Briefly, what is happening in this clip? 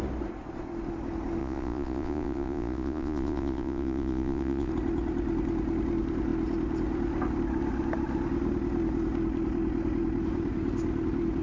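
Kawasaki Z900 inline-four engine with an Arrow titanium exhaust, running at a steady engine speed under way.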